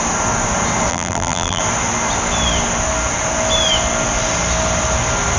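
Outdoor pond-side ambience: a steady high drone of insects over a low, even rumble, with three short falling chirps, likely from a bird, about a second apart in the first half.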